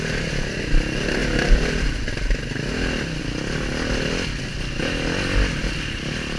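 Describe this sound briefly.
KTM dirt bike engine being ridden, its revs constantly rising and falling.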